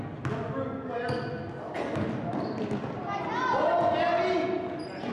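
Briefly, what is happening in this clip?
A basketball being dribbled and bouncing on a hardwood gym floor, amid shouting voices of players and spectators, echoing in the large hall.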